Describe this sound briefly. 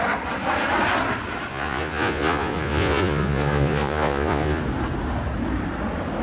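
Jet noise from a fighter jet flying a display overhead: a loud, continuous rush that swells and eases as the jet moves.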